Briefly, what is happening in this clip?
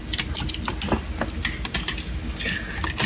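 Light, irregular clicks and ticks of a screwdriver turning and seating the side terminal screws of an electrical outlet, the tip and screws clicking against the outlet's metal and plastic as it is handled.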